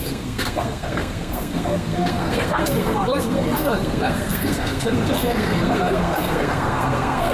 Xindian, Shitan Township, Miaoli County - Parking lot
Parking lot in convenience store, traffic sound, Many high school students gather in chat, Many heavy motorcycle enthusiasts gather here to chat and take a break, Binaural recordings, Sony PCM D100+ Soundman OKM II
1 November 2017, ~21:00